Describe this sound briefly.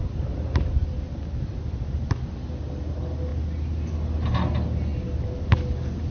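A basketball bouncing on an outdoor concrete court in scattered single bounces, each a sharp knock.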